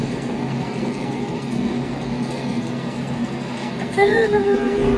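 A steady low electrical-sounding hum. About four seconds in, a woman hums a single held note that slides down at the end.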